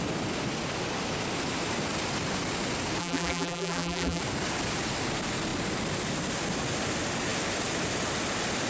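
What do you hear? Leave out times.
Muddy floodwater pouring over a dam spillway and crashing into the churning water below: a loud, steady rush of white water.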